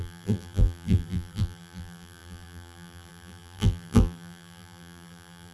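Rolling pin knocking on a board while thin dough is rolled out: a run of dull knocks, two or three a second, then two louder knocks about four seconds in.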